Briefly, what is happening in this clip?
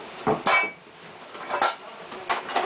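Clinking and clattering of hard objects: a handful of sharp knocks and clatters.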